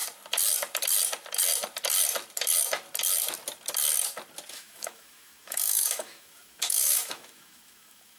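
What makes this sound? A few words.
ratchet wrench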